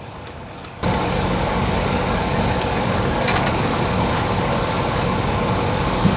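Steady mechanical drone of distant engines or ground equipment on an airfield, jumping abruptly louder about a second in. There is a faint click near the middle.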